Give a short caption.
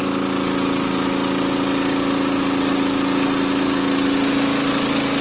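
Riverboat engine running steadily under way.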